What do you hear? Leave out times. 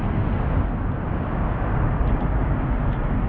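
Road traffic on a wet road.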